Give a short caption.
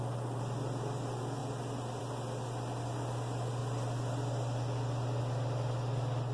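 Refrigeration fans of a walk-in flower cooler running.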